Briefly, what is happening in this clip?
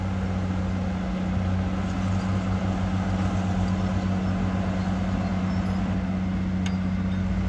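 Heavy earthmoving machine's diesel engine running steadily at an even pitch, with a few faint clicks.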